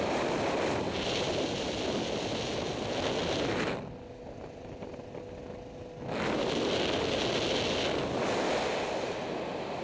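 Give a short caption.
Wind rushing and buffeting on the microphone of a camera mounted on a moving vehicle, over the vehicle's running noise.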